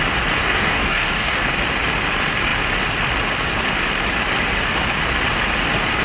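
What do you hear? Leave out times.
A vehicle driving steadily.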